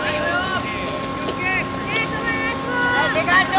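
Young baseball players calling out across the field: several short, drawn-out shouts, one after another, with a steady hum underneath.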